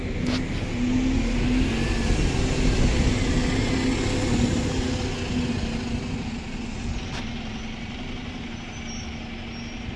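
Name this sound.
bus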